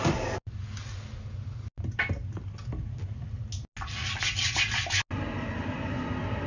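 Toilet-cleaning sounds in short clips with abrupt cuts: a sponge rubbing on the toilet seat and a toilet brush scrubbing the bowl. The loudest part is a run of quick scrubbing strokes about three and a half to four and a half seconds in, after a sharp click near the middle.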